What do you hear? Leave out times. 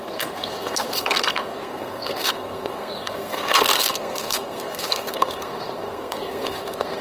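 Metal spoon scraping and clicking against a plastic tub as cat kibble, softened in tuna oil, is dug out.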